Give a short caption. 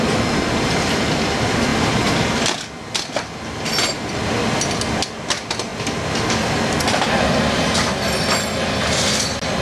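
Loud, steady machinery noise inside a C-17's cargo hold, with metal clanks of tank tie-down chains being handled in the first part.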